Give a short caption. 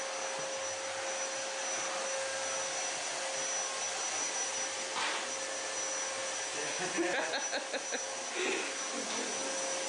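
Canister vacuum cleaner running steadily on a hard floor, a constant rushing noise with a steady whine.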